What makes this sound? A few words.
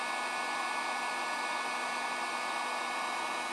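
heat gun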